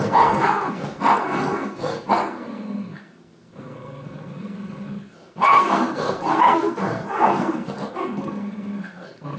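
Two dogs, a miniature pinscher and a Doberman, play-growling over a tug toy, with runs of sharp barks over the growl. There is a short lull about three and a half seconds in, and the barking picks up again about five and a half seconds in before tailing off.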